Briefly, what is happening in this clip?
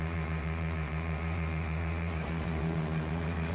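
Miniplane Top 80 paramotor, a small single-cylinder two-stroke engine turning a propeller, running steadily at cruise power, its pitch shifting slightly a few times.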